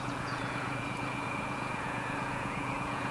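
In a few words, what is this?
diesel locomotive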